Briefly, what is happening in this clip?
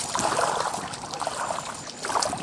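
Small waves lapping irregularly against the lake shore, in uneven splashy surges.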